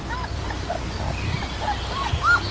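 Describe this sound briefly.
Bernese Mountain Dog puppies whimpering in short, high, rising-and-falling squeaks while nursing.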